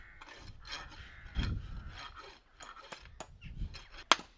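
Irregular scraping and rubbing at a horse's hoof, then a few sharp farrier's hammer taps near the end, driving nails into a horseshoe.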